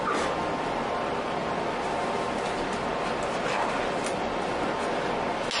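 Black disposable gloves being pulled onto the hands: a few short rubbery snaps and rustles, the sharpest just before the end, over a steady background hum.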